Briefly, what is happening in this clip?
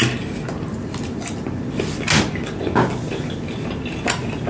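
Eating sounds: a handful of separate clicks and taps of a metal fork against aluminium foil trays of stir-fried noodles, with chewing.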